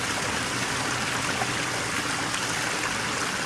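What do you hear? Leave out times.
Steady rushing of a running stream, an even water hiss with no breaks, with a faint low hum coming and going underneath.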